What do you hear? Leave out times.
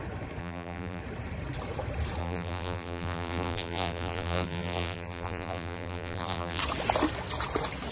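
Steady trickle of flowing water.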